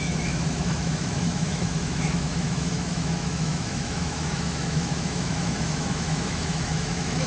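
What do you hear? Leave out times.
A steady low engine hum, like a motor idling.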